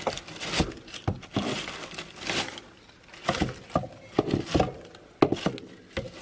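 A long metal tool raking packed dry leaves out of a clogged plastic Leaf Eater rain head: irregular scraping and crackling of dry leaves, with sharp clicks of metal against the plastic housing.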